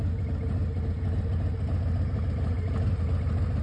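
Harley-Davidson Milwaukee-Eight 114 V-twin idling steadily through its Vance & Hines exhaust, a deep, even rapid pulsing.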